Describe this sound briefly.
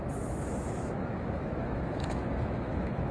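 Wind buffeting the microphone: a steady low rumbling noise that grows a little louder over the stretch.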